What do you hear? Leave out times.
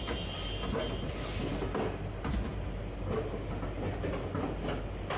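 Eggs clicking against one another and against a metal wire basket and stainless steel sink as they are picked up and set down, in irregular sharp taps.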